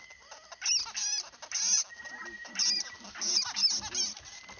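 Animal snuffling and squeaking in about seven short, loud bursts: a dog sniffing and snorting at a bat on the ground, with rapid squeaky chatter among the bursts.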